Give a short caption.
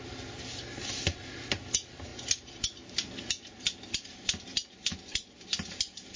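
Handling noise of a black polytube water service pipe and cable being worked through a hole broken in a concrete basement floor: irregular knocks, scraping and rubbing against rubble.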